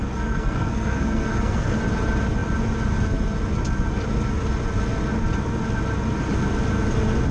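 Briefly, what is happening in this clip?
Valtra A93 tractor's four-cylinder diesel running steadily under load, driving an Agrimaster KP 2600 flail mower that is cutting grass.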